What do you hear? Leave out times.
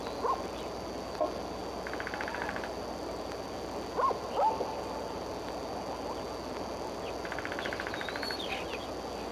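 Bald eagle calls over a steady outdoor hiss: scattered short, sharp call notes.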